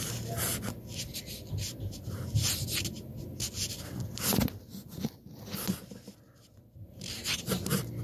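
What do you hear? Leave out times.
Rustling and shuffling of someone moving about inside a closet.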